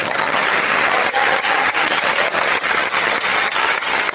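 Audience applauding, a dense clatter of many hands clapping at once.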